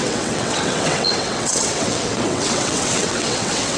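Camera handling and lens noise: a short thin whir and a brighter click about one and a half seconds in. These sit over a steady low background murmur of an outdoor gathering.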